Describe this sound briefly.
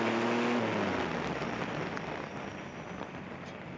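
A stockcar's engine heard from inside the cockpit, rising and falling in pitch again and again as the throttle is worked through the laps.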